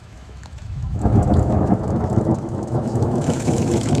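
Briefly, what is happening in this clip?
A rush of falling water, as from a makeshift bucket shower.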